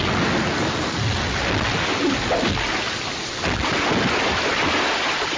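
Heavy rain falling steadily in a film soundtrack, mixed with repeated low rumbling booms and thuds.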